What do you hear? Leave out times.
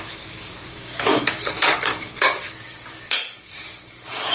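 Handling the inside of a Sentry biometric pistol safe: the battery compartment cover rubbing and scraping as it is slid into place.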